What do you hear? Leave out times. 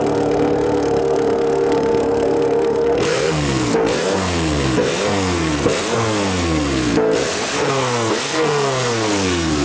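Nissan 200SX engine running through a hood-mounted 'fart cannon' exhaust: idling.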